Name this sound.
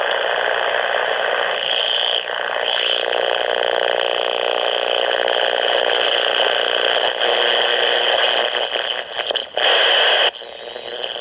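radio interference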